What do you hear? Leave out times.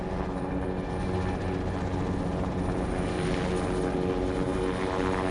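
Sikorsky S-58T turbine helicopter running as it approaches and comes overhead, its rotor and engine sound growing steadily louder.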